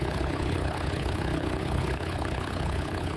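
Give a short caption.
Boeing B-17G bomber's Wright R-1820 Cyclone radial engines idling on the ground, heard from inside the fuselage as a loud, steady, deep drone.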